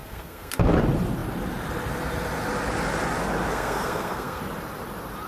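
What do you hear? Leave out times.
Distant aerial firework shell bursting.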